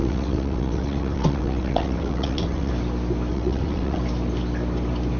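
Steady hum of aquarium equipment with water trickling and dripping from the fish tanks. A few light clicks of a plastic container being handled, two of them about a second and a half and two seconds in.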